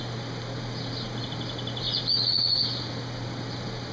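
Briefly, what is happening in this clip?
Tobacco pipe being puffed.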